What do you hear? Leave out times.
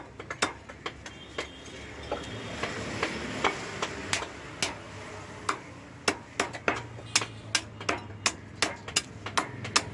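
Butcher's cleaver chopping mutton on a wooden block.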